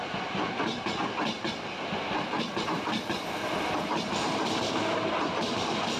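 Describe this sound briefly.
Hankyu 8000 series electric train running out along the platform, its wheels clattering over rail joints in rapid clicks.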